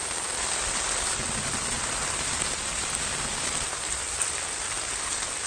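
Rain falling steadily, an even hiss of drops with no break.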